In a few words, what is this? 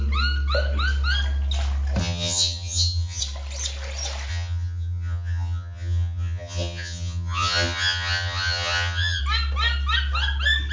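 monkey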